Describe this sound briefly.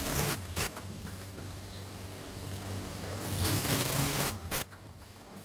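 Automatic vertical packaging machine running through its cycle.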